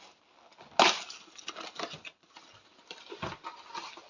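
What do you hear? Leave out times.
Cardboard packaging being torn open by hand, with paper and card rustling and crinkling in irregular bursts.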